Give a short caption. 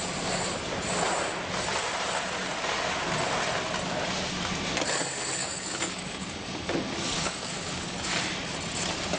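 Wire-mesh conveyor belt and factory machinery running with a steady low hum and a metallic rattle, with high ringing tones that come and go. Zinc alloy handle castings clatter as they are scooped off the mesh into a steel bin.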